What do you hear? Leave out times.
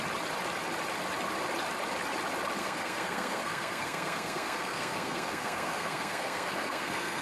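Shallow rocky stream flowing over and around boulders: a steady rushing of water.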